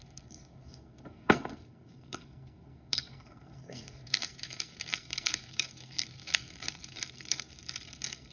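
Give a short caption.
Salt and pepper grinders being twisted over a tray of sweet potato fries: rapid gritty clicking in two long stretches.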